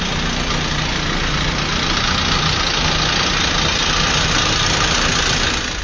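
Street traffic noise: vehicle engines running, with a steady hiss that drops away abruptly about six seconds in.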